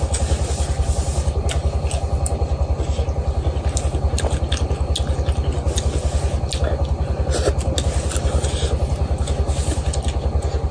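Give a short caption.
A small engine drones steadily and low under eating noises. Noodles are slurped and chewed.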